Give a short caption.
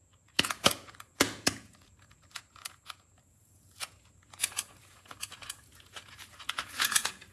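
Small hard-plastic toy suitcase handled and clicked open.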